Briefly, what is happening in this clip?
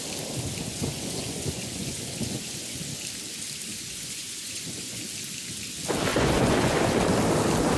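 Thunderstorm: steady heavy rain with distant thunder rumbling underneath.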